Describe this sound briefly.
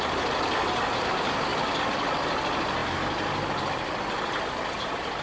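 Diesel engine of a vintage bonneted Scania truck running as the truck rolls past at low speed.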